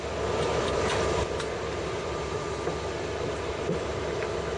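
Steady machinery drone, a low rumble with a few thin steady tones, broken by a few light clicks and knocks.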